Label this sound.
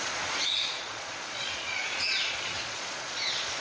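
parakeet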